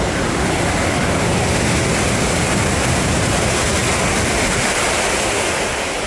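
Steady rush of falling water, swelling louder for a few seconds in the middle.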